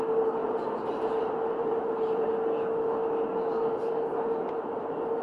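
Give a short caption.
Munich R 2.2 low-floor tram running at steady speed along street track: the rolling noise of its wheels on the rails, with a steady hum from its drive.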